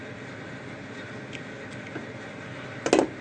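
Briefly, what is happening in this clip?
Hands handling insulated electrical wires and a pair of crimpers over a steel case.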